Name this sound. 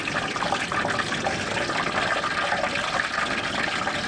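frying oil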